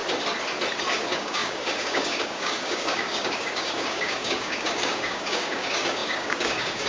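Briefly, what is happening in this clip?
Clockwork ticking rapidly and steadily, over a light background hiss.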